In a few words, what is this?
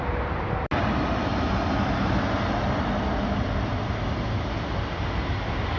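jet engine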